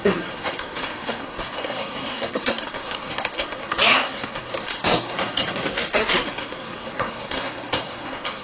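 Irregular knocks, taps and clatter of stage props and the backdrop frame being handled and moved, with soft shuffling between the louder knocks.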